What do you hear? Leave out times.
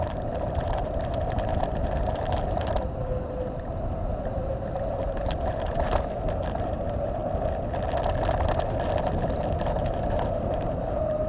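Trek Top Fuel 9.8 mountain bike rolling fast downhill.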